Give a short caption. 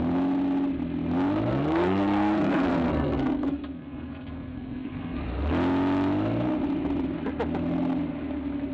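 Truck engine revving hard again and again, its pitch climbing and dropping back with each burst, as a high-centered pickup is worked free of a gravel mound.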